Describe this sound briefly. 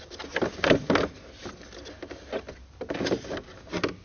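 Plastic engine cover being set back onto a V8 and pressed into place by hand.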